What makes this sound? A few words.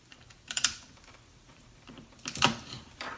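handling parts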